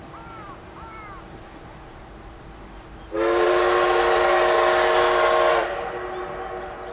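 Steam locomotive whistle sounding one long blast of about two and a half seconds, starting about three seconds in. The blast holds several pitches at once and cuts off sharply.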